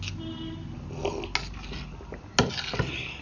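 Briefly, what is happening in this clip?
A metal spoon clinking and scraping on stainless steel plates while rice soaked in milk is eaten, with soft wet mixing sounds.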